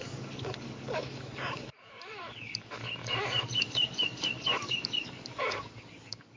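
Newborn puppies nursing: faint suckling and smacking sounds with small squeaks. In the middle there is a quick run of high chirps, about five a second, for around two seconds.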